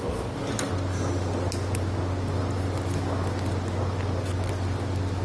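Wire cutters snipping through thin insulated wires: a few sharp clicks, the loudest about one and a half seconds in, over a steady low hum.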